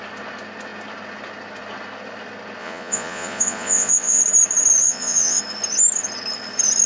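Lathe running with a 31/64 in twist drill feeding into the offset crank pin hole of a wheel, opening it out ahead of reaming. From about two and a half seconds in, the drill squeals loudly in high, shrill bursts as it cuts, with a couple of short squeaks near the end.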